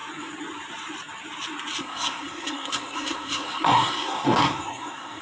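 Table knife spreading mayonnaise on a slice of toast, with faint light scraping and ticking, then two dull knocks, about three and a half and four and a half seconds in, against the board. A steady low hum sits underneath.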